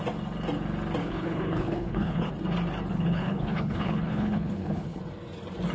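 Hydraulic rock breaker on a Doosan excavator hammering into rock, a rapid steady run of blows over the excavator's engine; the low hammering eases about four seconds in.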